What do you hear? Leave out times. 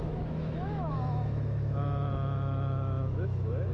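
Kawasaki Teryx4 side-by-side's V-twin engine running steadily as it drives along a dirt trail.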